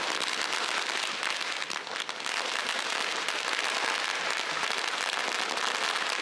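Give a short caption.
A long string of firecrackers going off: a dense, unbroken crackle of many small bangs in rapid succession.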